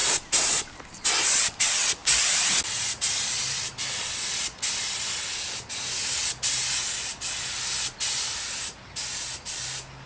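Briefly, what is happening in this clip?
Compressed-air paint spray gun with a gravity-feed cup hissing in short bursts as the trigger is pulled and released, laying on a coat of paint.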